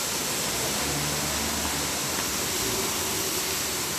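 Steady hissing noise of car-wash machinery and water spray, with a faint low hum for a second or so near the start.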